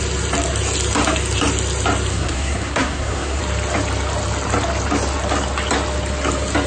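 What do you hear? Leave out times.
Potato curry sizzling and bubbling in a kadai: a steady frying hiss with scattered clicks of stirring against the pan.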